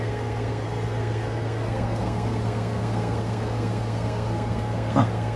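Steady low electrical hum with a faint whine over it, and one short knock about four and a half seconds in.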